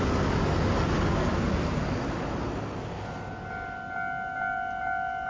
中興路三段, 五結鄉四結村 - Close to the track
At railroad crossing, Close to the track, Traffic Sound, Trains traveling through
Zoom H6 MS+ Rode NT4